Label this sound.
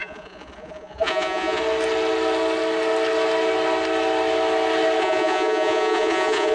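train horn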